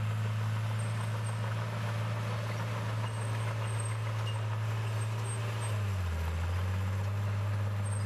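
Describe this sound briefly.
Caterpillar crawler bulldozer's diesel engine running with a steady low drone as the dozer works the dirt.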